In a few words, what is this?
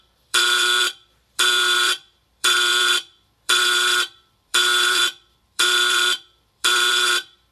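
alarm beacon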